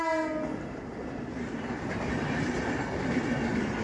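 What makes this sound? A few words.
train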